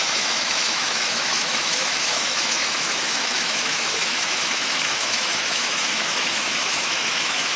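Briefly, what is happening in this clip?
Small rocky mountain stream and waterfall splashing and cascading over boulders.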